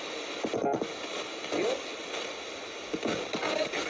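Ghost-box radio sweeping through stations: a steady hiss of static broken by short, clipped fragments of broadcast sound, about four of them. One fragment near the end is taken by the ghost hunter as a spirit answering 'yes, I do too'.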